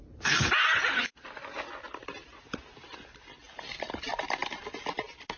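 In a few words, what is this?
dog kibble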